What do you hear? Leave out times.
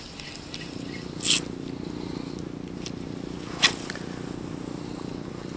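A fishing cast and retrieve.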